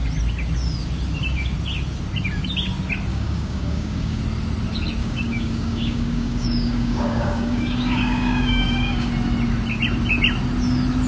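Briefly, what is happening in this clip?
Wild birds chirping and calling.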